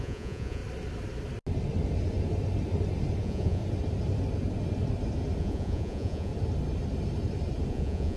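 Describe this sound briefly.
Steady rumble of road and engine noise inside a moving vehicle's cabin.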